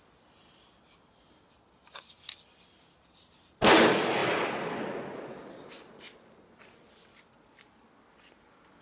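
A single gunshot about four seconds in, very loud and echoing away over about two seconds. Shortly before it come two light clicks.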